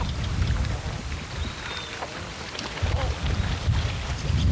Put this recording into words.
Seabirds from the Norwegian Sea come to clean themselves and mate onto the waters of Lake Ågvanet as the the winds pick up gusts through the grasses on a low cliff.